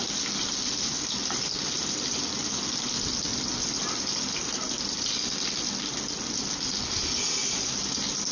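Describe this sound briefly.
Eggplant pieces frying in hot oil in a kadai: a steady sizzle, with a few faint clicks of a metal spatula against the pan.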